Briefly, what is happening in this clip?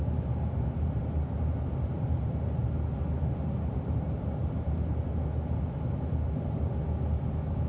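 Steady drone of a Volvo 8500 articulated bus at motorway speed, heard from inside the passenger cabin: a low engine and driveline rumble with tyre and road noise, unchanging throughout.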